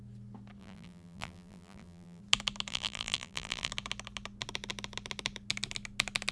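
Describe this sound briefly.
Typing on a Noir Gear Timeless82 mechanical keyboard with lubed Akko V3 Cream Yellow Pro linear switches, PBT keycaps and a polycarbonate plate with foam dampening: a dense run of keystroke clacks.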